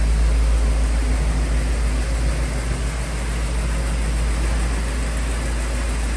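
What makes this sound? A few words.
car engine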